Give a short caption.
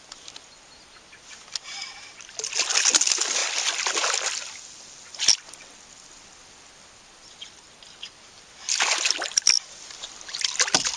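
Hooked largemouth bass thrashing at the water's surface. Splashes come in bursts.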